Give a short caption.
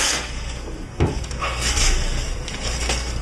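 A translucent sheet of kitchen wrap pulled from its box and spread over a table, rustling and crinkling.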